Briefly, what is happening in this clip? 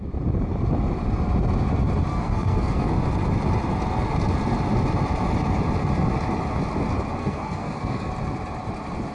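Kubota M6040SU tractor's diesel engine running steadily as it pulls a round straw baler, with wind buffeting the microphone.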